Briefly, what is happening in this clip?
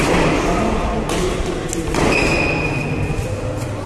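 Badminton rackets striking the shuttlecock during a doubles rally: a string of sharp smacks with a short echo.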